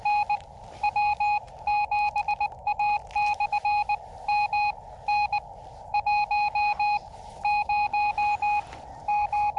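Morse code (CW) from a ham radio transceiver's speaker: a single steady tone keyed on and off in dits and dahs over a constant receiver hiss.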